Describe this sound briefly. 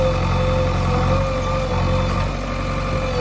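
JCB backhoe loader's diesel engine running steadily under a digging load, with a steady mid-pitched whine over it, while the backhoe works through brush.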